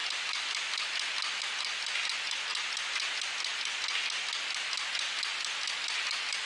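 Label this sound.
kitchen timer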